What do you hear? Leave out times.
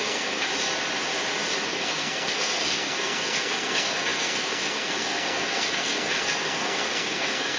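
Diesel multiple-unit railcar (British Class 158-derived) in motion: steady running noise of the wheels on the track and the train under way.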